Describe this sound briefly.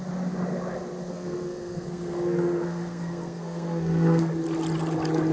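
An engine droning steadily and growing louder.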